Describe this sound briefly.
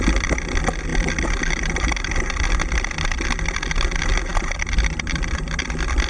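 Rushing wind on the microphone and the rumble and rattle of a dog-pulled dryland rig rolling over a dirt trail.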